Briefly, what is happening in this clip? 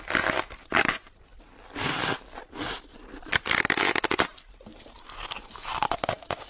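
Close-up biting and chewing of soft, squeaky freezer frost: a steady run of irregular crisp crunches as packed frost is bitten off and crushed between the teeth.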